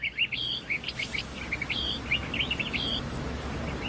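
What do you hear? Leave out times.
Small birds chirping in quick repeated phrases over a steady low outdoor rumble.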